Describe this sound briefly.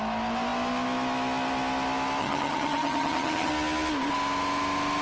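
Sportbike engine pulling hard under load at track speed, its note climbing steadily out of a corner and onto the straight.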